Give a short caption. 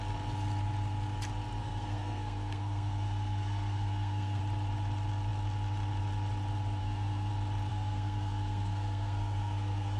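Milling machine running steadily, its spindle drilling into an aluminium block, with a low hum and a few faint ticks.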